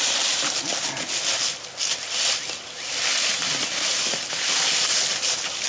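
Footsteps through dry fallen leaves, with the irregular rustle and crackle of leaf litter as a person walks and handles sticks.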